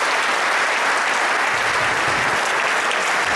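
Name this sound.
crowd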